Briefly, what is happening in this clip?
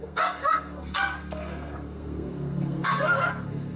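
Dogs barking during rough play.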